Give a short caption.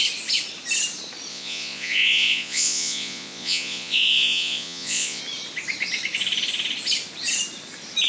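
Izu thrush (Turdus celaenops) singing.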